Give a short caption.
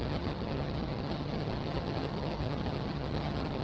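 Wind rushing over a microphone on the bonnet of a moving BMW drift car, a steady roar with the car's running noise beneath. Four sharp bangs cut through it.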